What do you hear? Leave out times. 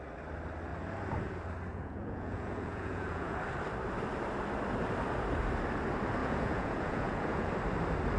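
Ford Ranger pickup's engine running under load as it drives through deep mud ruts, with muddy water splashing and sloshing around the wheels.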